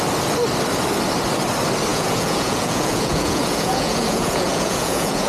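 Waterfall pouring, a steady rushing of falling water.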